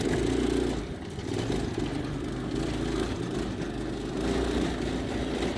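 Murray go-kart's small engine running hard under throttle, opening up sharply at the start, then holding high revs with small rises and dips as the kart is driven.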